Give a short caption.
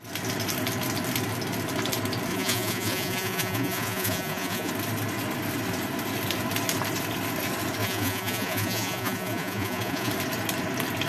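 A salmon head frying in hot oil in a wok: a steady, dense sizzle full of fine crackles and spits.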